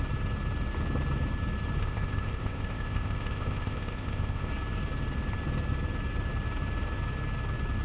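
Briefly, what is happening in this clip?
Helicopter in flight heard from inside the cabin: steady rotor and turbine noise with a constant high whine, and a few brief clicks later on.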